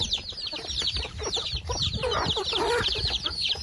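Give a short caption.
A brood of chicks peeping constantly in high, rapid cheeps, with hens clucking now and then among them. Many short taps run through it as the chickens peck grain off a tarp.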